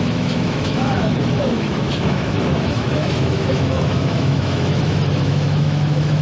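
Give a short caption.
Six-cylinder diesel engine of a Tatsa Puma D12F city bus running under way, its note rising and dropping several times as it pulls and changes gear.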